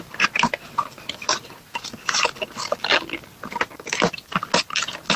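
Small cardboard HeroClix booster box being prised open by hand, its glued flap and card giving quiet, irregular crackles and snaps, a few louder than the rest.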